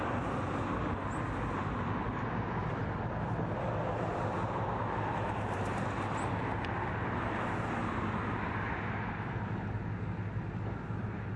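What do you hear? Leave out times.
Cat 140M Series 2 motor grader's diesel engine running steadily as the grader works dirt, mixed with road traffic passing.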